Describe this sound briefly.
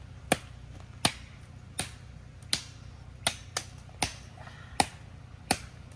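Repeated chopping strikes on a thin standing tree trunk.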